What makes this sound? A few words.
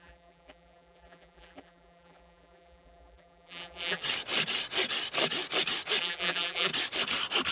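hand saw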